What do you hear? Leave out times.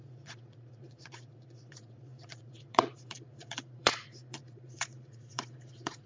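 Panini Contenders football trading cards being flipped through and sorted by hand.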